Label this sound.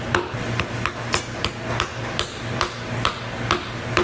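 hammer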